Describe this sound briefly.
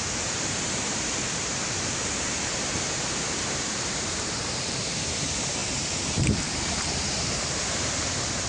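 River water pouring over an inflatable weir and rushing through the churning tailwater below: a steady, unbroken rush of water.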